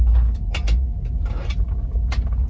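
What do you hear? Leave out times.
Packing noise as a slow cooker is unpacked: a styrofoam insert rubbing and squeaking, and scattered knocks, scrapes and rustles of handled packaging and the cooker, over a steady low rumble.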